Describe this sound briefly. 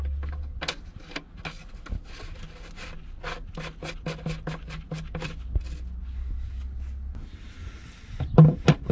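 Hand work on parts or tools.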